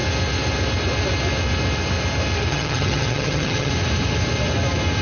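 A standing Amtrak Superliner passenger train idling beside the platform: a steady low rumble.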